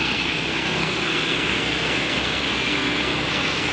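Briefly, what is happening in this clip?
Motorised rice thresher: a small petrol engine running steadily, driving the threshing drum through a belt.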